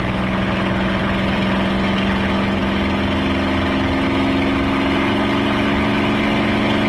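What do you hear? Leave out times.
Spitfire's Rolls-Royce Merlin V12 running at low power as the aircraft taxis on grass.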